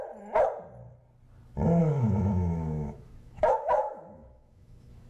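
Wheaten terrier barking angrily: three sharp barks, then one long call that falls slightly in pitch and lasts over a second, then two more sharp barks. It is an angry protest at having been given a haircut.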